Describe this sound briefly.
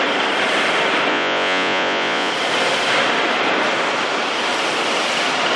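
BDG-150 rail-powered transfer cart running along its rail track, a loud steady mechanical noise.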